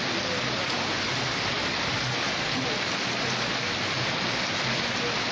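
Heavy rain falling steadily on a wet paved street: an even, unbroken hiss of drops on the road.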